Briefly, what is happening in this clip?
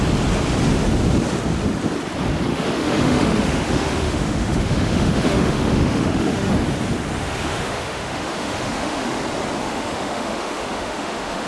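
Baltic Sea surf washing onto a wide sandy beach, a steady rushing noise.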